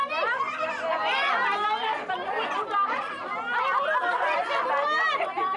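A group of children shouting and chattering over one another, many voices at once with no pause.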